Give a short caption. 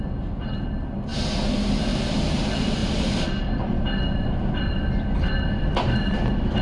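A GEU-20 (GE U20C) diesel-electric locomotive hauling a passenger train into the platform. Its engine rumble grows steadily louder as it draws near, with a steady high-pitched squeal from the wheels.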